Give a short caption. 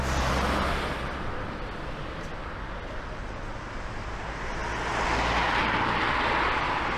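City street traffic: cars passing one after another on the road alongside, about five passes that each swell up and fade away, over a steady low rumble.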